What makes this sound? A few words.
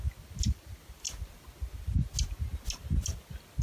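flycatcher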